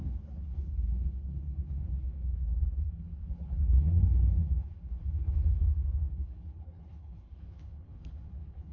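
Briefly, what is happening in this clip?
Jeep engine heard from inside the cab as it drives through soft sand, with a deep steady rumble.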